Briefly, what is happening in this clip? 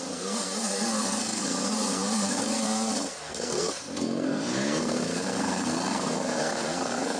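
Off-road dirt-bike engines revving hard as riders pass one after another on a dirt course. The pitch climbs and falls again and again as the throttle opens and closes.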